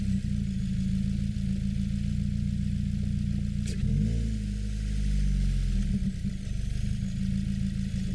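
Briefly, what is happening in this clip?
Turbocharged 2.0-litre flat-four of a 2015 Subaru WRX, with a muffler-delete axle-back exhaust, heard from inside the cabin as a deep, steady drone at low speed. The revs rise and fall briefly several times.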